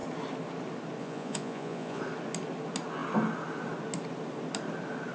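Computer mouse clicking, about eight faint single clicks spaced irregularly over low room hiss.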